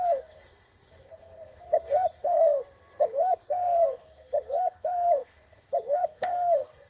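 Spotted dove cooing over and over in phrases of short coos that end in a longer drawn-out coo, with a pause about half a second in. Faint high chirps of small birds sound behind it, and there is one sharp click near the end.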